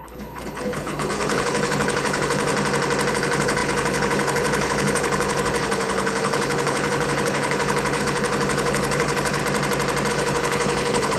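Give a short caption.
Multi-needle embroidery machine: a few clicks and short beeps.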